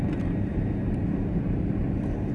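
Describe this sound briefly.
Steady low hum of the ship's machinery.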